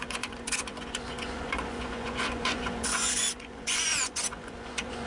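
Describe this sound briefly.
Small cordless electric screwdriver driving a screw into the vise's 3D-printed plastic handle in short bursts: several brief whirring spurts.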